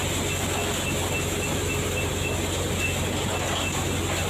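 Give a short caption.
Fishing boat's engine running with a steady low drone.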